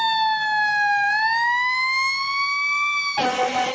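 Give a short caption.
Fire truck sirens. First a siren moves from a slow wail into a fast rapid-fire yelp.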